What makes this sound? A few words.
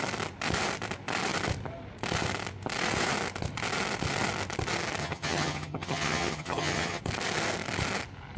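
fireworks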